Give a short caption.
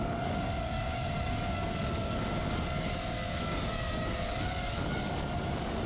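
DJI FPV drone's motors and propellers whining in flight over a steady rush of air. The pitch dips and rises a little as the throttle changes.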